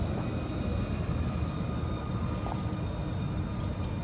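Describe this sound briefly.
Steady low engine drone over city street ambience, with faint steady whining tones above it and a few light clicks.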